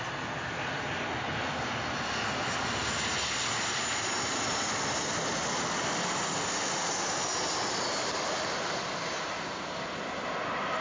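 Boeing 737 airliner's jet engines running as it lands close by, a steady loud rush of engine and air noise. A high engine whine falls in pitch over several seconds in the middle.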